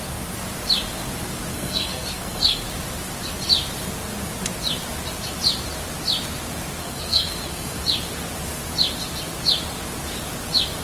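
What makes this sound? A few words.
bird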